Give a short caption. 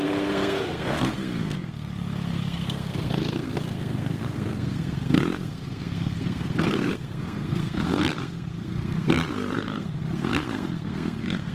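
Kawasaki KX450F single-cylinder four-stroke motocross bike engines revving up and down repeatedly as they ride the track.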